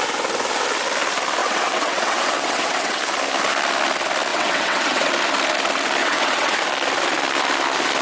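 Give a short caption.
Helicopter rotor and turbine engine running loud and steady.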